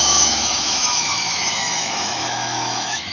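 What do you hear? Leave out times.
Compound miter saw running and its spinning blade cutting down through a pressure-treated board, a steady high whine under the rasp of the cut.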